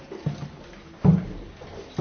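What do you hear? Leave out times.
Footsteps going up a wooden staircase.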